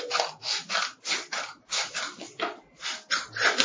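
Metal scissors cutting through sheets of pattern paper in a steady run of short snips, about three a second, with the paper rustling as it is turned along a curve.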